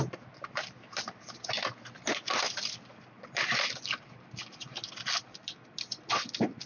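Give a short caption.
Plastic wrapping on sealed trading-card product crinkling and tearing under the hands, in irregular crackles and rustles.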